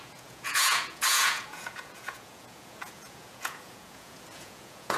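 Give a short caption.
Power drill driving a screw into a pine furring-strip frame in about eight short trigger bursts.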